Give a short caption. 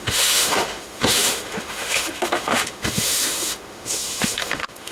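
Chipboard and paper sliding and rubbing on a craft table as they are pushed into place, with several short rasps and a few light taps.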